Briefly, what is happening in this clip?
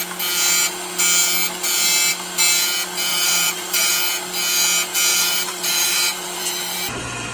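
Taft-Peirce surface grinder's wheel grinding the vise jaws under flood coolant on a cut of about a thousandth and a half.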